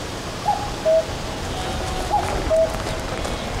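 A bird calling a repeated two-note call, a short higher note followed by a slightly lower held one, three times about a second and a half apart, over faint outdoor background noise.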